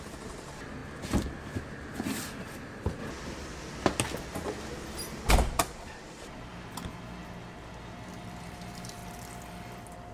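A few sharp knocks and clunks of objects being handled, the loudest a heavy thud about five seconds in, followed by a steady low hum with a faint thin whine.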